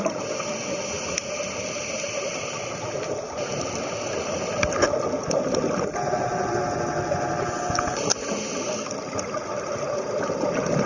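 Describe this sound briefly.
Scuba diver breathing through a regulator underwater.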